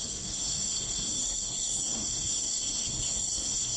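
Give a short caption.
Crickets chirring in a steady, continuous high-pitched chorus that does not let up.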